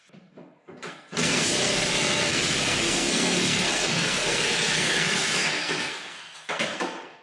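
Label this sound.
impact wrench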